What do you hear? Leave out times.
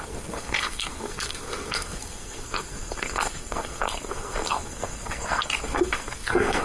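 Close-miked mouth sounds of eating: wet chewing and lip smacking on soft, syrup-soaked rasgullas, a steady run of small clicks and smacks.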